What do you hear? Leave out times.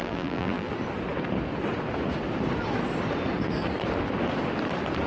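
Fireworks display: a continuous barrage of bursts and crackle, with many sharp bangs scattered through it.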